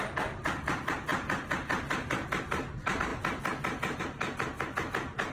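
Knife rapidly chopping a head of broccoli on a cutting board, about five sharp chops a second, with a short break a little over two and a half seconds in.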